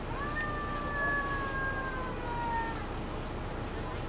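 Cabin noise inside a 2002 MCI D4000 coach with its Detroit Diesel Series 60 engine running as the bus creeps forward. A high two-note whine rises sharply about a quarter second in, then slowly sinks in pitch and fades out about three seconds in.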